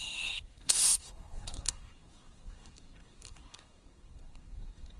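Carp fishing tackle being handled at the water's edge: a brief beeping tone at the start, a short sharp swish about a second in, then light clicks and rustles.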